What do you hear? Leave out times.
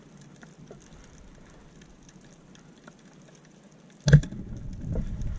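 Underwater sound picked up by a diver's camera.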